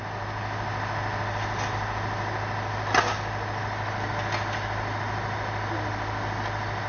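A heavy engine running steadily, with a few short sharp knocks, the loudest about three seconds in.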